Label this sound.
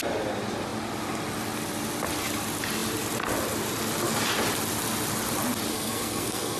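sizzling pan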